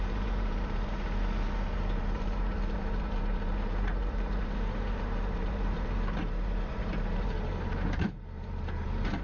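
Compact tractor's engine running steadily as it is driven, with a brief sudden drop in level about eight seconds in.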